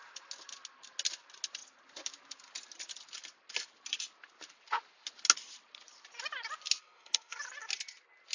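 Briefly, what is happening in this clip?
Large plastic diffuser and optical sheets from an edge-lit LED TV's backlight being lifted and handled: a run of light clicks, ticks and rattles as the sheets flex and tap.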